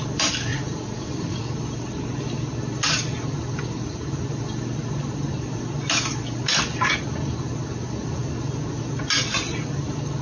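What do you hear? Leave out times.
Metal spatula clanking and scraping against a metal wok while scooping the stir-fry out of the pan.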